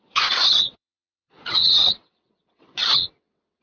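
Mole squeaking: a series of short, shrill squeaks, one about every second and a quarter.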